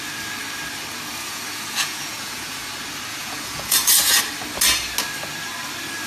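Metal kitchen spoon or skimmer scooping cooked rice out of a pot onto a metal serving tray. There is a light tap about one and a half seconds in, a short run of clinks and scrapes, then one sharp metal knock about four and a half seconds in.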